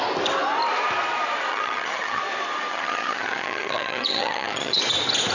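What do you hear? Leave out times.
A basketball being dribbled on a hardwood gym floor, with sneakers squeaking and a crowd talking, echoing in a large gym.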